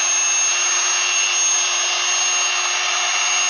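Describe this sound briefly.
A Dremel rotary tool with a thin 409 cut-off wheel starts up and runs with a steady high whine.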